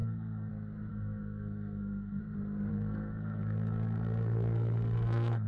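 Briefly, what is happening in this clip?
Yamaha YZF-R15's single-cylinder engine heard on board at racing speed, running hard at high revs with the pitch climbing and falling through the gears.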